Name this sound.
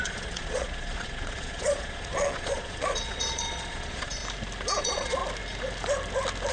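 dog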